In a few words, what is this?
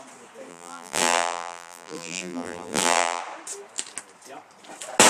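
pistol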